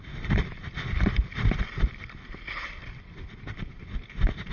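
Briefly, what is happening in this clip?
Skis scraping and hissing over hard, bumpy snow at speed, with wind rushing on the microphone, the sound swelling and fading in surges.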